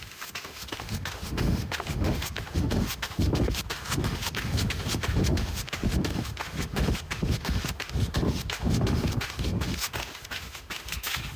Sound effects > Human sounds and actions
Running on the ground